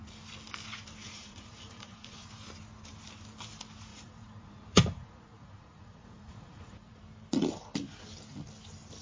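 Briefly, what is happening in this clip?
Soapy car sponge being squeezed: sparse, faint wet clicks and drips, with a few sharper clicks.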